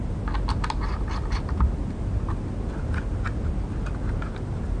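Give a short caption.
Hard plastic clicks and taps from a DJI Mavic Air remote controller being handled and its fold-out phone grips moved.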